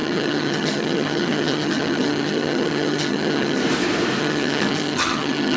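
Commercial kitchen din: a steady low roar, as from extraction hoods and burners, with several sharp metallic clinks of pans and utensils scattered through it.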